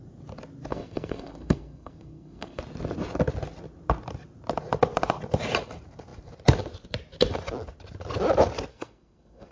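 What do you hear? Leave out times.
Scattered clicks and taps from a plastic clip-on desk fan and its cardboard box being handled.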